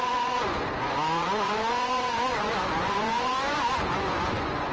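Race car engine at full throttle, very loud, its pitch climbing and then dropping sharply about three times as it shifts through the gears under hard acceleration.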